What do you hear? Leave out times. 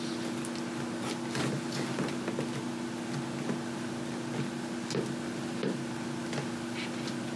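Light, irregular clicks and taps of small drone frame parts, a 3D-printed TPU camera mount and frame plates, being handled and fitted together by hand, with two sharper ticks late on. A steady low hum runs underneath.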